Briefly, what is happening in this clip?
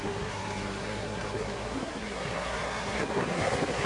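A vehicle's engine running steadily as it drives along a rough dirt track, with wind buffeting the microphone.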